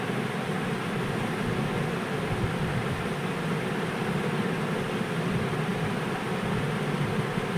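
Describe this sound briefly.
Steady, even background noise with no distinct knocks or clicks.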